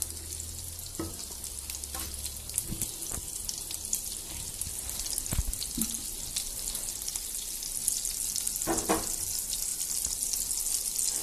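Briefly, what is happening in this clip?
Butter sizzling and crackling softly in a nonstick frying pan.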